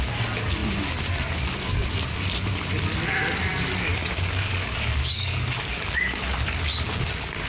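A flock of sheep and goats bleating, a few short separate calls over a steady low rumble, the loudest about halfway through.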